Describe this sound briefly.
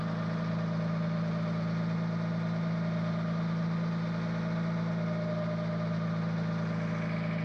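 Fishing boat's engine running steadily while underway, a loud low drone with a constant pitch.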